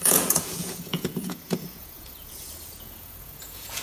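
A screwdriver prying wooden plugs out of a plug-cut offcut: a sharp snap about a quarter second in, then a few lighter clicks of wood on wood over the next second and a half.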